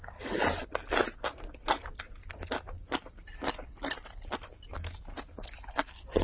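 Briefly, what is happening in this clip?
Close-miked chewing of a soft white cake.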